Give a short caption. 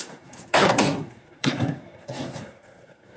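Laser cutter's lid being lifted and a freshly cut plywood oval pulled out of its cutting bed: a series of knocks and scrapes.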